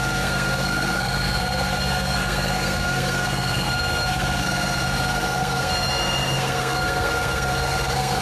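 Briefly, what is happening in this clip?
Swiss Panzer 61 tank's Mercedes-Benz diesel engine running under way across grass, a steady low drone under a high whine.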